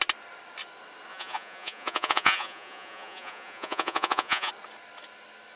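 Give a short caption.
Sharp metallic taps and clinks from hand tools working small brass parts at a bench vise, some in quick rattling runs.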